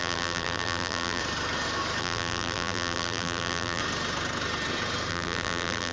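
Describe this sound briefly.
Small clay brick extruder machine running steadily, with a single sharp knock late on.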